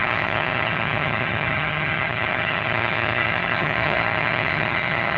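A fishing boat's inboard engine running steadily, with an even drone under the hiss of wind and water.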